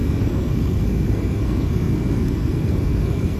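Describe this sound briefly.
Steady cabin noise inside a Boeing 737-700 on approach: a low rumble of airflow and its CFM56-7B engines, unbroken throughout, with faint steady tones above it.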